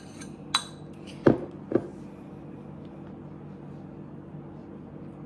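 A small glass jar clinking as sauce is scraped out of it, then knocked down twice on the counter. A faint steady low hum follows.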